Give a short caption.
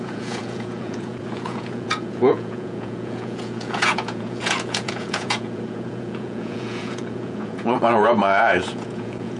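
Crackling and rustling of a plastic snack pouch being handled, in clusters of short clicks, over a steady low hum from the room. Three brief muttered vocal sounds break in.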